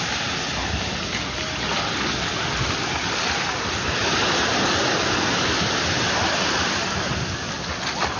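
Sea surf washing onto the beach, with wind buffeting the microphone; the wash swells louder about halfway through.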